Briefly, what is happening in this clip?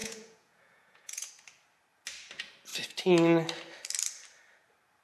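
Torque wrench ratcheting in quick clicks as the bolts of a Toyota 2JZ oil pump are tightened to 15 foot-pounds. The clicking comes in a few short spells, two of them ending in a brief squeaking tone as a bolt is pulled tight.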